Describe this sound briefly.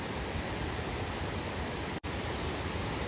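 Steady rush of water falling over a small waterfall and weir.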